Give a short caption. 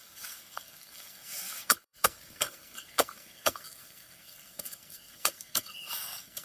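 Scattered sharp knocks and light clinks of kitchenware being handled.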